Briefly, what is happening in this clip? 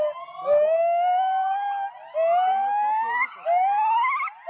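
Male white-cheeked gibbon calling.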